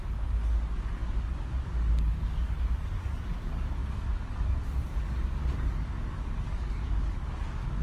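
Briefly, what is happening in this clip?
Steady low outdoor rumble of distant road traffic.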